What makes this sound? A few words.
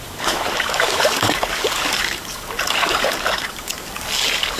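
duck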